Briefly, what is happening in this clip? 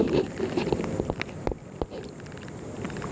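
Water washing and lapping along the fiberglass hull of a sea kayak as it is paddled.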